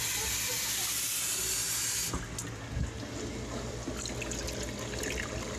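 Kitchen faucet running into a plastic cup: a steady rush of water that stops about two seconds in. Then quieter splashing and small knocks as the water is poured into the humidifier's base.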